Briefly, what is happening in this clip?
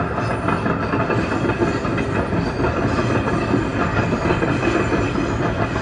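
Trains running past on the rails.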